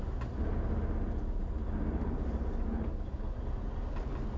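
Fishing boat's engine running with a steady low rumble.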